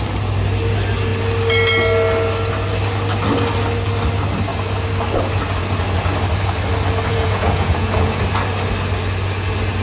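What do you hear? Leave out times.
Hitachi hydraulic excavator's diesel engine running steadily while it loads sand into a dump truck.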